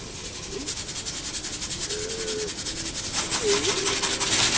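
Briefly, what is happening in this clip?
A small stiff-bristled brush scrubbing the grout between floor tiles in quick, rapid back-and-forth strokes, getting louder as the scrubbing grows more vigorous.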